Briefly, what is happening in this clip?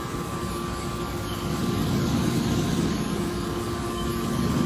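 Hydraulic scrap-metal baler running: its hydraulic power unit hums steadily with a few held tones, the level dipping and swelling slightly as the ram pushes a compressed bale of scrap out of the chamber.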